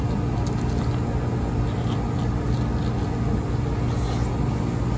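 Chewing of a deep-fried, breaded buffalo wing, with a few soft crunches, over a steady low mechanical hum.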